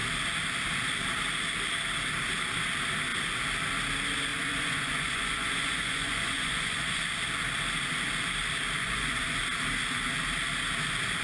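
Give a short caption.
Ski-Doo MXZ 600 X-RS snowmobile running steadily under way: a faint engine drone under an even rushing hiss.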